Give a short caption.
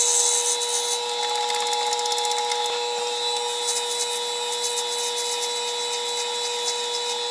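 A lathe running steadily with a steady hum while a 10.5 mm drill bit in the tailstock chuck bores through a spinning cast resin pen blank; a higher scratchy cutting noise swells and fades several times as the bit is fed into the resin.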